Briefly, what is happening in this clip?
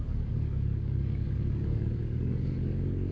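Motorcycle engine running under way, heard from on board.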